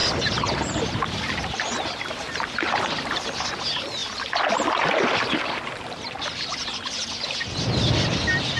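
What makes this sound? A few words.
crocodile splash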